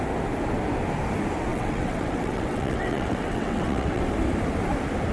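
Steady rushing of a large waterfall and the white-water river below it on the Kinso river, an even roar of falling water.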